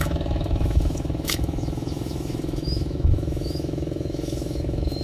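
A steady low mechanical hum, with a few light clicks and three or four faint, short, high chirps in the second half.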